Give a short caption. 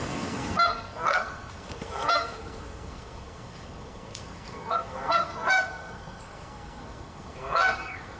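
Canada geese honking.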